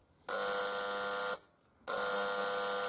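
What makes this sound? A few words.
crossing buzzer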